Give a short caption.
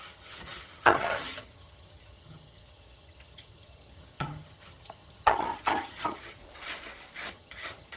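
Damp computer cleaning brush scrubbing a desktop PC's plastic and metal case in runs of quick back-and-forth strokes, with a few sharper knocks of the brush against the case.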